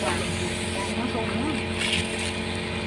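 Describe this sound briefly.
A steady low mechanical hum, like a motor or engine running, holding one pitch throughout, with faint voices behind it.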